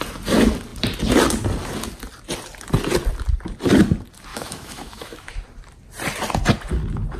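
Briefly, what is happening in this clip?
Thick glossy slime mixed with clay and glitter being kneaded and squeezed by hand, giving sticky crackling and tearing sounds. It comes in bursts.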